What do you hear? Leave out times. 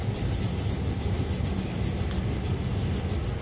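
Black colored pencil shading back and forth on sketchbook paper: a steady rubbing noise, heard mostly as a low rumble.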